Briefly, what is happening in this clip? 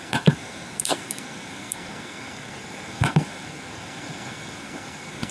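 Computer mouse clicking.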